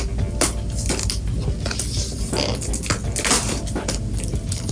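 Plastic shrink wrap on a MacBook Air box being peeled off by its pull tab, crinkling and tearing in a run of irregular crackles.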